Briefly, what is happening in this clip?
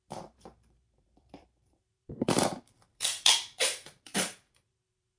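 Clear sticky tape crinkling and being rubbed flat by hand over paper cutouts: a few scattered rustles.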